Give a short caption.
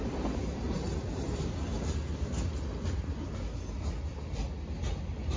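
Slow freight train rolling past close by: a steady low rumble of the cars on the rails.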